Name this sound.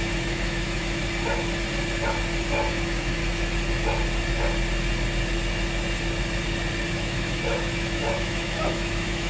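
microwave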